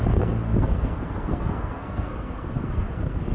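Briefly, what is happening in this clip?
Wind buffeting the microphone of a camera carried on a moving bicycle: a loud, low rumble that swells and drops in uneven gusts.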